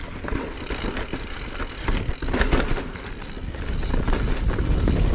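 Mountain bike riding over a dirt trail: steady rolling tyre noise and rumble, with the bike knocking and rattling over rough ground a few times, most noticeably about halfway through.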